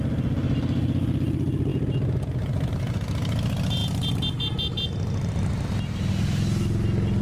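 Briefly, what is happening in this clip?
A group of motorcycles running past, the engines rumbling and their pitch rising and falling.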